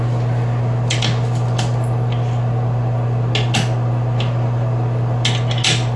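Light clicks and taps of a pencil stirrer against a small container while slime is stirred, about nine scattered through, the loudest near the end, over a steady low hum.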